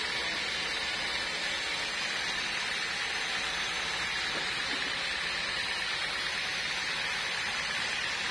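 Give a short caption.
Sawmill blade cutting lengthwise through a hard, dry log with a steady, unbroken sawing noise, the saw's motor running under load throughout.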